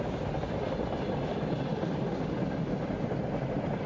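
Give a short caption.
Long broad-gauge freight train of loaded tank containers, tank wagons and open wagons rolling past close by: a steady rumble with wheels clattering on the rails.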